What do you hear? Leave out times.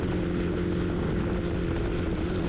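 A 2022 BMW S 1000 R's inline-four engine running steadily at cruising speed under a ride, mixed with wind and road noise.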